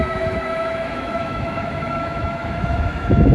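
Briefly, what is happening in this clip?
DSB Litra EB (Siemens Vectron) electric locomotive with Litra ABs coaches running through: a steady electric whine with many overtones rises slowly in pitch over the rumble of the wheels.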